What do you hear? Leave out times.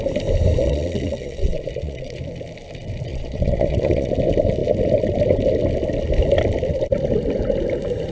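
Muffled water noise heard underwater through a dive camera's waterproof housing, with the bubbling of a scuba diver's exhaled air.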